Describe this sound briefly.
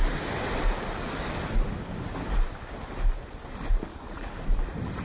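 Small waves washing and breaking at a sandy shoreline, with wind buffeting the microphone.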